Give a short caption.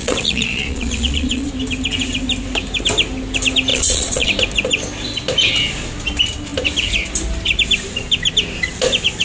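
Month-old chicks peeping in quick runs of short, high chirps, with occasional sharp clicks.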